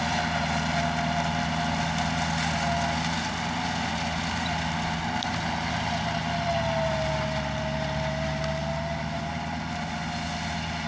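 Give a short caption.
Kubota L5018 tractor's diesel engine running steadily under load while driving a rear rotary tiller through the soil, with a steady higher whine over the engine drone.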